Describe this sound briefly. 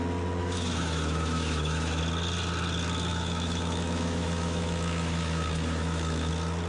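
Ventrac compact tractor engine running hard to drive the KC220 stump grinder, its pitch sagging briefly several times as the cutter wheel takes load.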